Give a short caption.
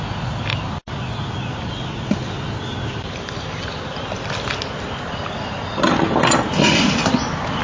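Hands swishing wild mushrooms in a metal bowl of water, with splashes now and then.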